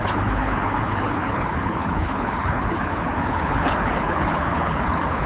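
Steady, even vehicle rumble with no distinct pitch, with two faint clicks, one just after the start and one about three and a half seconds in.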